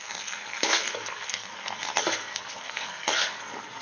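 Steel spoon stirring and scraping chilli paneer in a pan, a stroke about every second, over the low sizzle of the simmering, thickened gravy.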